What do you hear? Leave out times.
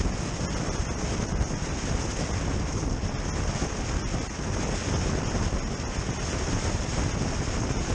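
Steady, loud wind noise buffeting the microphone of a GoPro Hero Session stuck to the outside of a car driving at road speed, mixed with the car's road noise and a steady high hiss.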